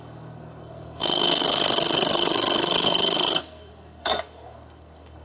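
Pneumatic rivet gun driving a solid aircraft rivet into a sheet-metal patch against a bucking bar: one long burst of rapid blows, about two and a half seconds, with a high ringing note through it, then a short second burst about half a second after it stops.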